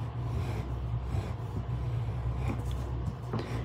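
Bone folder rubbing along the die-cut stitched edge of a cardstock tag, smoothing down the rough stitch lines: a faint scraping rub with a few soft ticks later on.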